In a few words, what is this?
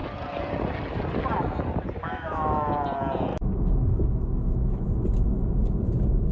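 car engine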